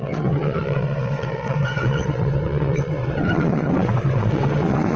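Kobelco hydraulic excavator's diesel engine, heard from the operator's cab, picking up right at the start and then running steadily under load as the machine moves.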